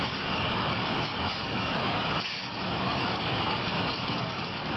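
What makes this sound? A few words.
freight train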